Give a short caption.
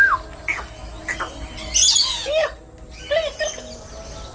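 Rainbow lorikeets calling: a string of short screeches and chirps.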